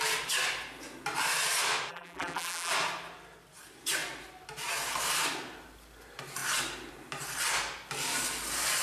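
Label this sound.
putty knife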